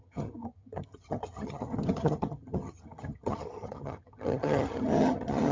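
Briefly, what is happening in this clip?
Reese's gift-pack packaging being handled and torn open.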